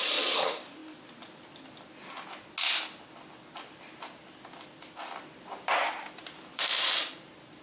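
Coins scraping and clicking on a wooden tabletop as a budgerigar pushes and pecks at them with its beak. There is a short scrape at the start, sharp clicks about three and six seconds in, and another short scrape near the end.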